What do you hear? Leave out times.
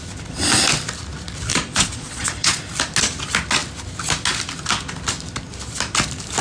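A tarot deck being shuffled overhand in the hands.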